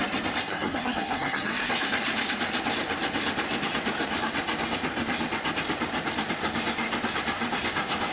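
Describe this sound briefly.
Steam locomotive hauling a train of coaches, running steadily with a dense rumble and rapid clatter.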